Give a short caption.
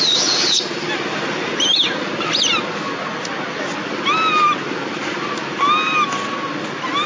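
Macaque calls.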